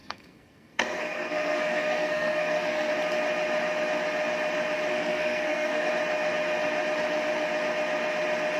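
Epson L3153 EcoTank inkjet printer starting its first-time ink charge: a few light clicks, then about half a second in its mechanism starts with a sudden, steady mechanical whir carrying a constant hum tone.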